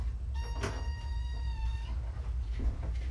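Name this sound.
kitten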